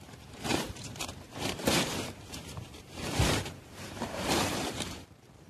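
Dry banana leaves and leaf litter rustling and crackling in irregular bursts about a second apart as a wire-mesh trap is pulled out from under them by hand.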